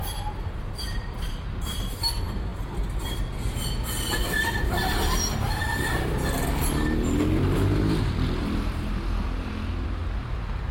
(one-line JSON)
{"title": "cologne, ubierring, ampel + strassenbahn", "date": "2008-09-26 10:31:00", "description": "klicken der ampel, verkehr, stark quietschende strassenbahn in gleiskurve, mittags\nsoundmap nrw:", "latitude": "50.92", "longitude": "6.97", "altitude": "52", "timezone": "Europe/Berlin"}